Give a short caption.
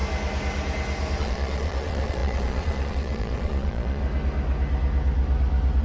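Chevrolet Avalanche's 5.3-litre V8 idling steadily, a low even rumble.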